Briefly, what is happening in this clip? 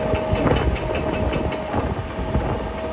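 Kubota KX155-3SZ midi excavator's diesel engine running as the machine travels on its rubber tracks, the tracks clattering with many clicks. A steady whine comes and goes over the engine sound.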